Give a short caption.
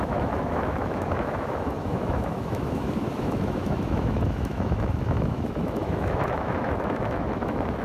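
Wind buffeting the microphone: a loud, steady rumbling noise that rises and falls a little.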